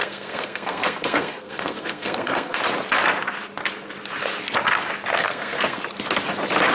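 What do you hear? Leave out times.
A large folded paper plan sheet being unfolded and handled, rustling and crinkling irregularly.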